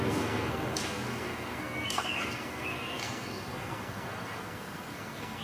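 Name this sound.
vehicle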